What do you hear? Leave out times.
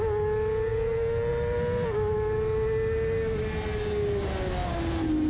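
600cc sport bike's engine at full race pace, its pitch climbing under acceleration and sinking as it slows for corners, with quick dips at several upshifts. Wind rush runs under the engine note.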